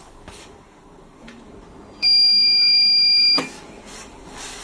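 Lift car's buzzer sounding one steady, loud, high-pitched beep about a second and a half long, as the down button on the car panel lights, cut off by a clunk.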